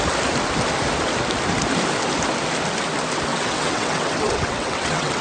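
Sea surf washing along the shore, a steady even hiss.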